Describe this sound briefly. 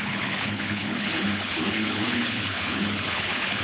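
Benelli TNT 899's three-cylinder engine running steadily on the stand, with a few light rises in revs, after its cylinder head was refitted and the valve timing corrected.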